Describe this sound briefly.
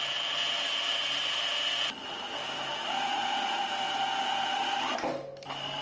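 Cordless drill spinning the pinion of a Sterling 10.5-inch rear axle, rolling the ring and pinion gears through yellow marking paint to show the gear contact pattern for setting pinion depth.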